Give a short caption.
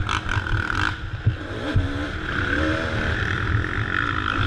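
Dirt bike engine being ridden hard, revving up and dropping back over and over as the throttle opens and closes. Sharp knocks and clatter now and then from the bike over the rough track.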